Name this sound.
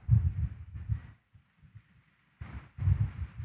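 rumble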